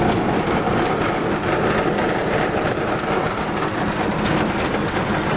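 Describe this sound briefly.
Belt-driven rice huller with bran sieve running steadily while rice is fed through it: a dense, unchanging mechanical noise.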